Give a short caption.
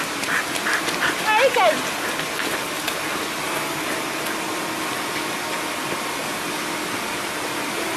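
Steady rush of water from a creek.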